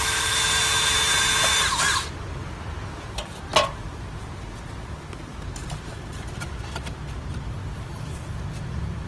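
Power drill running at a steady speed for about two and a half seconds, then stopping, as it drives a fastener into the porch roof trim. A short sharp sound with a quick falling pitch comes about three and a half seconds in.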